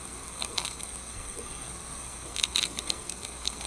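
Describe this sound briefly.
Dwarf hamster nibbling a cracker and stuffing it into its cheek pouches: faint, irregular small clicks.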